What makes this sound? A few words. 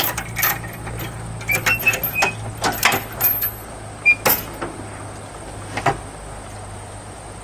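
chain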